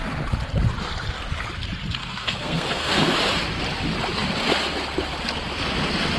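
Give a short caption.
Sea water rushing and splashing along the bow of a wooden gaff-rigged sailboat under way under sail, with wind buffeting the microphone.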